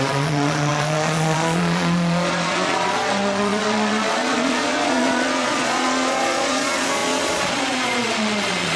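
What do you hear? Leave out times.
Honda Civic engine making a full-throttle pull on a chassis dyno, its front tyres driving the rollers.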